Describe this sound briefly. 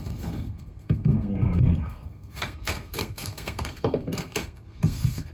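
Tarot cards being shuffled and handled: a run of quick irregular clicks and taps.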